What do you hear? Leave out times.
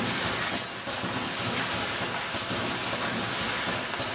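Automatic punnet labelling and conveyor line running: a steady mechanical hiss and rumble.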